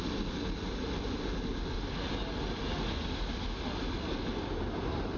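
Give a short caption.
1920s NSWGR CPH 'Tin Hare' railmotor running steadily along the line: its diesel engine and wheels rolling on the rails, heard from an open window alongside the car.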